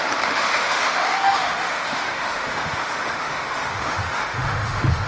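Audience applauding steadily after a speech, easing slightly toward the end. A low rumbling comes in about four seconds in.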